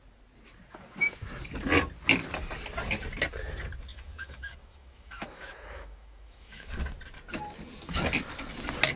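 Irregular rustling, rubbing and light knocks and clicks, with an uneven low rumble from about a second in: the sound of someone handling a camera while moving about in a tractor cab. Two busier stretches, one about one to three seconds in and another near the end.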